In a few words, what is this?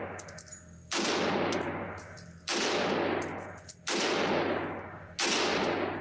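rifle gunshots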